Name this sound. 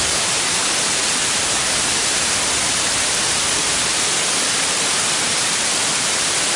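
static hiss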